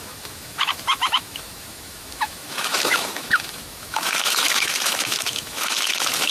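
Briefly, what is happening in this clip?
Bulbuls bathing in a shallow pond.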